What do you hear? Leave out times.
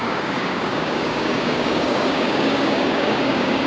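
Steady wind and road rush from riding a Kaabo Wolf King GT dual-motor electric scooter.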